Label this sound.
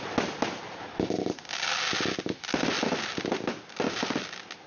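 firework cake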